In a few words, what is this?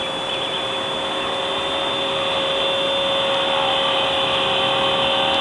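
RC helicopter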